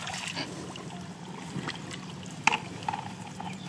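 Water dripping and trickling as a wet fishing net is handled and fish are picked out of it into a bucket, with small scattered clicks and one sharp tap a little past halfway.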